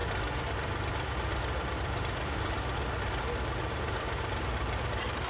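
John Deere 4430 hot farm pulling tractor's diesel engine idling steadily.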